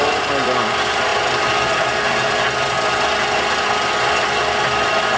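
CNC-converted milling machine running, its spindle-driven cutter engraving a pattern into wood: a loud, steady machining noise with a constant whine.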